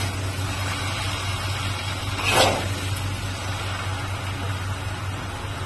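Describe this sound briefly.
A metal spatula stirring and scraping fried rice vermicelli in a wok, in a handful of separate strokes over a low sizzle.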